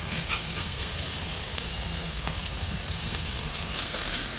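Slices of Sendai wagyu rib meat sizzling on a hot tabletop grill plate over a portable gas burner: a steady hiss of searing fat, with a few brief crackles in the first second as the meat goes down.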